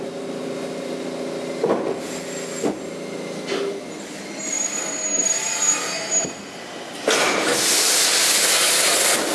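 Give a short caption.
Stockholm Metro C6 train at a station: a steady low whine with clicks and knocks.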